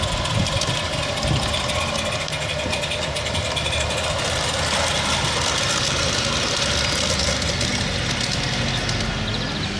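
Small 16mm-scale live-steam garden-railway locomotive running steadily past on its track: a quick, even patter of exhaust beats over a faint hiss.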